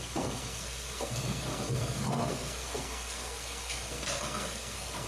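Kitchen clatter: a few short knocks of cookware over a steady hiss. The loudest knock comes a little over one and a half seconds in.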